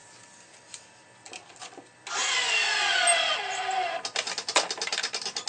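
Racket stringing machine pulling tension on a tennis racket's main string: a loud whine that falls in pitch for about two seconds, then a quick run of rapid clicking.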